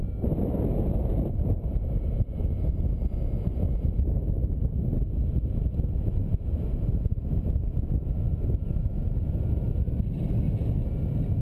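Airflow buffeting the microphone of a camera on a paraglider's harness in flight: a loud, steady, deep rush of wind noise.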